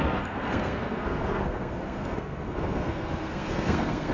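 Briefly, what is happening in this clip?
Airbus Beluga XL's two Rolls-Royce Trent 700 turbofans on landing approach as the aircraft passes low by.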